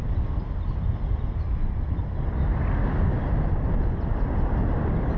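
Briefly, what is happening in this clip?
Airflow buffeting a paraglider pilot's point-of-view camera microphone in flight: a loud, steady, low wind rumble.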